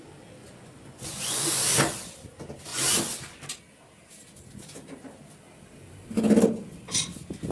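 Power drill driving screws into a wooden wardrobe door in two short runs, about one and two and a half seconds in. A sharp knock follows near the end.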